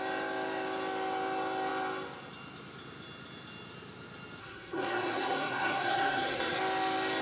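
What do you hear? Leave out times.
Grade-crossing signal bell ringing with rapid, even strikes.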